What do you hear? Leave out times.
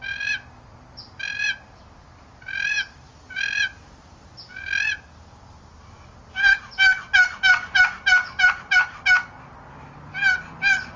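Wooden box turkey call of California pepperwood with a walnut lid and bottom.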